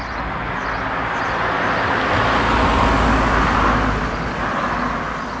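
A car passing by, its tyre and engine noise swelling to a peak about three seconds in and then fading away.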